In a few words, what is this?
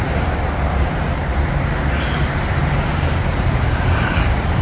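traffic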